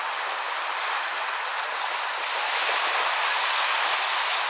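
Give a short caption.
Waves washing onto the shore: a steady rushing hiss without lulls.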